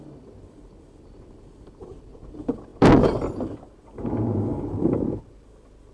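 A car crashing on a snowy road: one loud, sharp impact about three seconds in, then a rough, noisy rumble lasting just over a second, about a second later.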